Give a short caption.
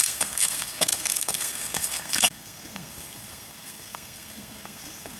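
Hooked machete blades digging and scraping into soil and hacking at a woody root stump: a rapid, irregular run of sharp knocks and scrapes.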